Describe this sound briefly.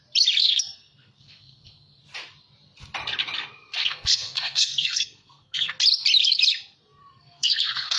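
Budgerigars chattering and warbling busily.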